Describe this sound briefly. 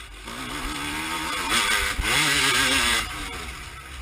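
Dirt bike engine revving hard and dropping back again and again, each pull a rising sweep in pitch as the rider accelerates between turns on a trail.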